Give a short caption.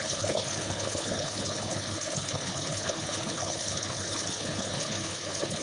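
Thick curry bubbling at a boil in a clay pot: a faint, steady sputter of bursting bubbles.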